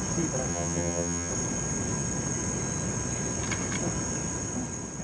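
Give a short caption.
Steady, high-pitched insect trilling with faint knocks and rustles underneath.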